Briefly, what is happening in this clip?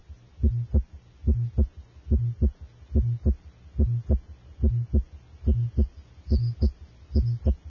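A child's heart beating at about 95 beats a minute with Still's murmur.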